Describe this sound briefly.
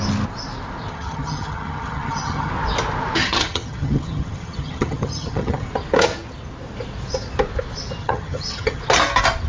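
Metal clicks, clanks and knocks as a hand tool works at an electric winch's steel cover and the cover is taken off.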